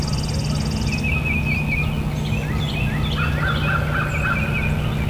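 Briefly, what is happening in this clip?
Outdoor woodland ambience: songbirds chirping in short phrases throughout, with wild turkeys gobbling now and then.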